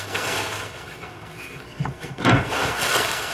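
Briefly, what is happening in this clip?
A plastic bag crinkling and rustling as it is handled, with scattered knocks.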